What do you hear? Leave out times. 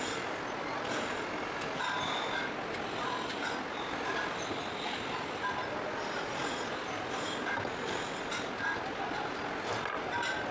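Irregular metallic clinks and taps of hand tools working on a pedestal fan motor's gearbox and shaft, over a steady background noise.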